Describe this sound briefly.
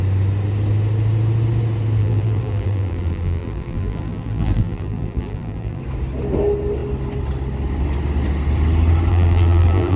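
Three short horn toots from a diesel rail maintenance machine (an 08-4x4/4S-RT tamper in use as a multi-purpose vehicle).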